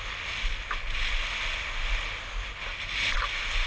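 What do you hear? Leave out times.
Wind buffeting a helmet-mounted camera microphone at speed, over the steady crunch of mountain bike tyres rolling on a loose gravel trail, with scattered sharp rattles and clicks from the bike over bumps.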